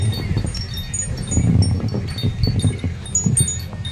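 Scattered light, high-pitched tinkling, many short ringing notes in no steady rhythm, over a low irregular rumble.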